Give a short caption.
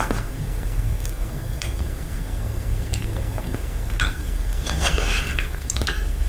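Metal spoon scraping and clicking against a small plastic gelatin cup, scooping out fruit gel, with chewing between spoonfuls. Short irregular scrapes and taps all through, over a steady low hum.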